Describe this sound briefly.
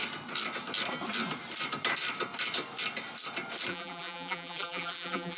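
Hand ratchet wrench backing out an already-loosened brake caliper bracket bolt.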